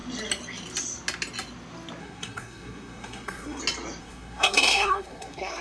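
Metal spoons and forks clinking and scraping against ceramic bowls and plates as people eat, a scattered series of light clicks. About four seconds in, a voice joins with drawn-out held notes.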